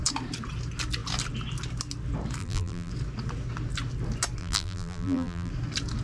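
Close-up mouth sounds of two people eating roasted quail with their hands: chewing, lip smacks and many quick wet clicks, over a steady low hum.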